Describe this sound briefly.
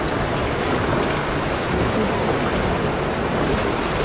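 Motorboat engines running amid the steady rush of waves and wind in a rough inlet.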